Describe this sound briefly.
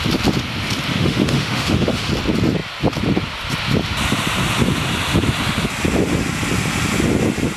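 Wind buffeting the microphone in irregular, loud gusts over a steady hiss of water spraying from a fire hose nozzle.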